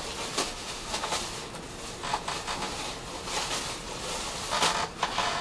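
Irregular rustling and scraping of a cardboard box and the papers inside it being handled, with a few louder scrapes near the end.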